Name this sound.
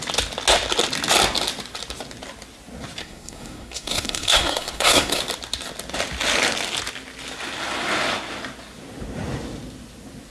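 card pack wrapper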